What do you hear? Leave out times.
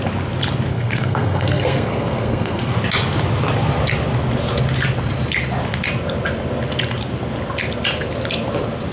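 Eating by hand: chewing with wet mouth clicks and lip smacks, and soft squishing as fingers mix rice and curry on the plate, in many short irregular ticks.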